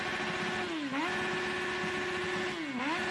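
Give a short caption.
Motorcycle engine revved flat out while standing, held again and again at the same top revs as if on the rev limiter, with brief dips in between.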